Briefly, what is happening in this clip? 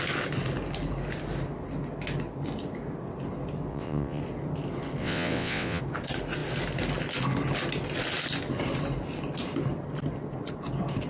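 A person biting into and chewing a fried fish fillet sandwich, with scattered soft crunches and clicks.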